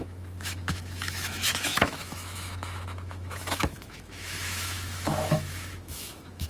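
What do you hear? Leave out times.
Blu-ray cases and packaging being handled: faint rustling, rubbing and scraping with scattered sharp clicks.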